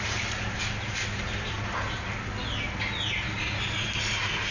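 A young chicken peeping, a few quick falling chirps in the middle, over a steady low hum. A brief rustling noise comes near the end.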